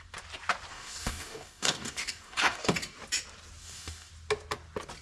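Footsteps and irregular knocks, clicks and scrapes as people step over and bump against clutter on a cramped walking path, the loudest knocks about a second in and about three seconds in, over a low steady hum.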